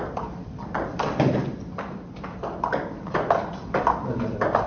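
Table tennis rally: the ball clicking back and forth off the paddles and the table, about three clicks a second, some louder than others.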